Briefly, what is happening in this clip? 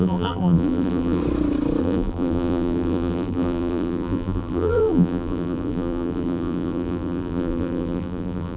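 Dirt bike engine running steadily at trail-riding pace.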